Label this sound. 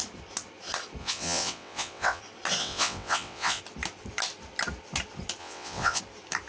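clicks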